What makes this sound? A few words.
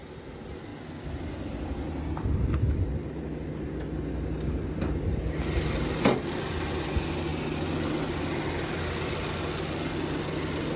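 car engine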